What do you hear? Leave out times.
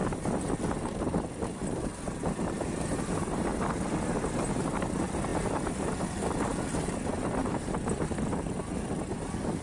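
Small motorcycle's engine running at a steady pace while riding a rough gravel track, heard from the rider's seat with road and rushing noise mixed in.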